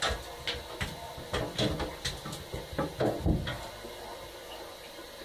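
A cat's paws thumping and scrabbling on the bottom and sides of an empty bathtub as it scrambles about: a run of irregular knocks and thuds that stops about three and a half seconds in.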